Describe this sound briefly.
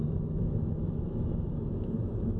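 Steady low rumble of a car driving at road speed, heard from inside the cabin: engine and tyre noise with a faint low hum.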